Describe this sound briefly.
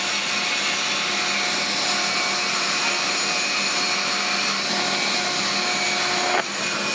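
TIG welding arc on a steel pipe running at about 160 amps during the root reinforcement pass.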